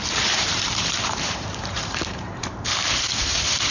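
Dry leaves and plant debris of a compost pile rustling and crackling as they are scooped up by hand and tossed onto the heap, with a short lull about two and a half seconds in.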